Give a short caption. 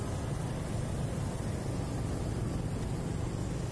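A motorcycle being ridden at a steady pace, heard from the rider's seat.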